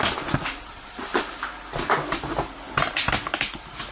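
Handling noise from a camera being picked up and carried by hand: irregular light clicks and knocks.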